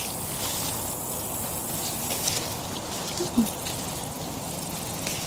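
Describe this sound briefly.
Leaves and stems of garden herb plants rustling and crackling as they are handled and picked.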